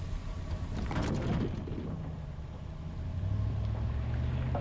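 A pickup truck's engine running steadily with a low hum and tyre and road noise on wet pavement, as it moves with the boat on its trailer. A brief clatter comes about a second in.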